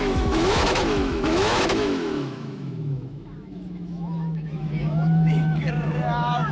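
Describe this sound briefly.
A sports car's engine is revved again and again in quick blips.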